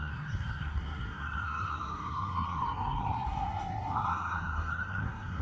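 Fire engine siren on a wail: the tone falls slowly for about three seconds, then sweeps quickly back up about four seconds in, over a steady low rumble.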